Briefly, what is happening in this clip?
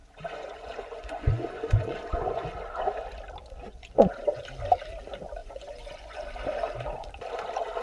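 Swimming pool heard underwater through a submerged camera: a muffled, murky wash of water with bubbling and scattered dull knocks from swimmers moving.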